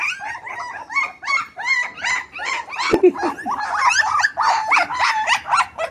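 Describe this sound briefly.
A litter of young puppies whimpering and squeaking: a quick, unbroken string of short high cries from several pups at once, overlapping.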